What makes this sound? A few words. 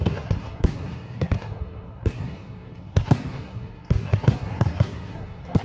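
fireworks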